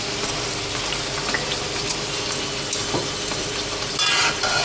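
Oil sizzling steadily as a stuffed paratha shallow-fries in a wok, with a few light clicks of a metal spatula. A brief, loud scrape about four seconds in.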